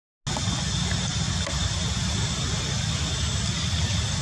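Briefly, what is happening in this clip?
Steady background noise, a low rumble under a hiss, with no animal calls.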